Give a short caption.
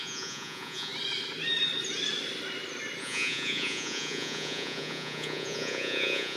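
Outdoor forest ambience with a bird calling.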